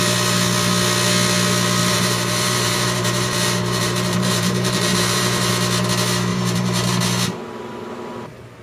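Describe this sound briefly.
Microwave oven running with a light bulb inside.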